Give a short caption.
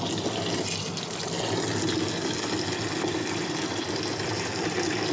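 Kitchen tap running in a steady stream of cold water onto boiled noodles in a stainless steel colander in a sink, rinsing them.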